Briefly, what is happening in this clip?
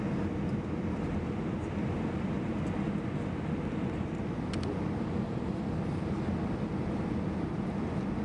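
Steady cabin noise inside an Airbus A320 airliner descending to land: the low, even drone of the engines and airflow heard from a window seat by the wing, with a faint steady hum.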